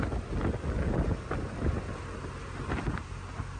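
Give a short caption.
Wind rumbling on the microphone while riding in a moving car, over the car's road noise.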